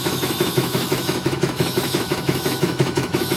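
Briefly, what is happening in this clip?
CNY portable embroidery machine stitching a design: a steady, rapid, even needle clatter over the hum of its motor, running normally as a test after servicing.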